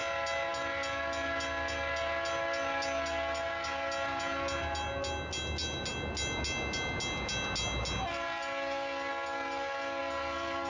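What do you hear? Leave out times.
Freight locomotive air horn sounding long blasts with short breaks as the train approaches the crossing.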